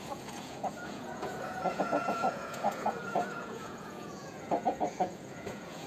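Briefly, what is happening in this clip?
Aseel rooster clucking in short quick runs of three to five sharp notes, several times over.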